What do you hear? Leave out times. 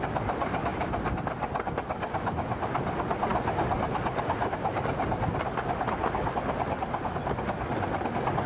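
A 15-inch-gauge miniature steam locomotive of the Romney, Hythe and Dymchurch Railway working hard along the line. It makes a steady, rapid beat over the running noise of the train.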